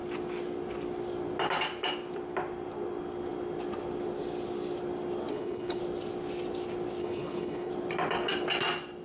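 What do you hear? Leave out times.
Clatter of kitchen utensils and dishes.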